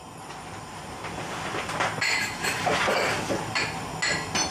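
Several sharp clinks of a utensil against a dish, starting about two seconds in after a quiet opening.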